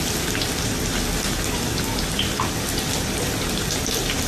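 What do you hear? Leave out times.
Pork belly cubes sizzling steadily in their own rendered fat, with many small pops and crackles scattered through. The fat has come out of the pork itself, with no oil added, as it crisps into lechon kawali.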